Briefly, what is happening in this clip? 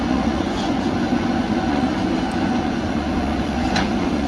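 Diesel engines of backhoe loaders running steadily under load while digging and loading dirt, with a couple of short metallic clinks.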